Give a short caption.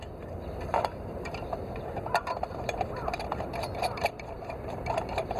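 Metal clinks, taps and scrapes from handling a small brass camping stove and fitting it into a folding steel cooker box, many short knocks in quick clusters.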